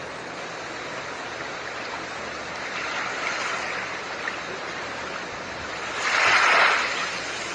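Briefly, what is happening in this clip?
Steady hiss of blue noise under soft ocean waves.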